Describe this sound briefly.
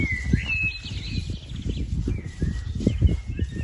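Horses in a grass field, a foal running and a mare grazing close by: irregular low thuds and rustle.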